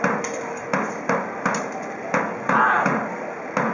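Swords clashing in a staged fight, a quick run of sharp metallic strikes, some ringing briefly. A voice calls out about two and a half seconds in.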